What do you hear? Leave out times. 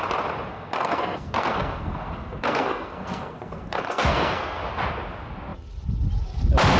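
Combat gunfire.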